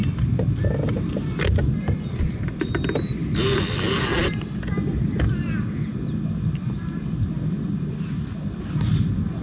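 A sharp click about one and a half seconds in, then a brief whir of a small cordless drill about three and a half seconds in, as the top cover of a trolling motor's head is fitted and screwed down. Insects chirr steadily behind.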